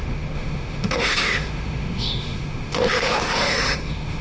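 A metal spoon stirring and scraping a dry, crumbly roasted semolina and lentil mixture in a metal pot: two short, faint scraping strokes, one about a second in and one about three seconds in.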